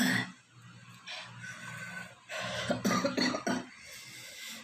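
A man coughing: one loud cough at the start, then a burst of several coughs about three seconds in, brought on by the spicy chili sambal he is eating with raw mango.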